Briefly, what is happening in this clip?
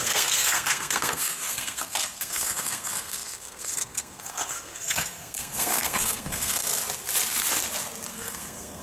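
Disposable nappies being handled and a used one rolled up, their plastic backing and wrapping crinkling and rustling in irregular bursts.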